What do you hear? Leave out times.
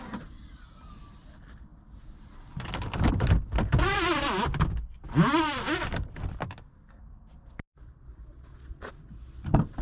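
Audi A4 B6 Avant's doors and handles being worked: repeated clicks and thunks as doors are opened and shut.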